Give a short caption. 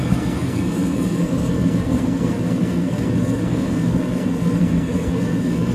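Sonofresco fluid-bed air roaster running, its hot-air blower making a steady, even rushing hum as it churns still-green coffee beans in the glass roasting chamber.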